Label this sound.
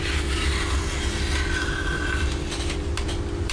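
masking removal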